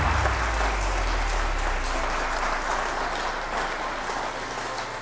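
Congregation applauding: dense clapping that gradually fades toward the end.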